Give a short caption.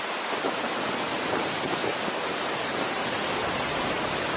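Waterfall roaring: a steady rush of falling white water, with a few faint clicks.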